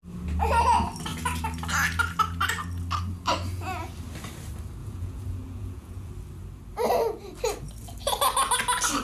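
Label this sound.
baby laughing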